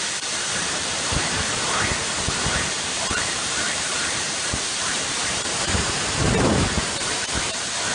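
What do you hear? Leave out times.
Hypertherm plasma cutter making a high-amperage drag cut through steel plate.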